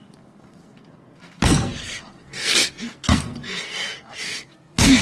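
Three heavy bangs against a door in a small room, starting about one and a half seconds in and coming roughly a second and a half apart, with softer noises between the blows.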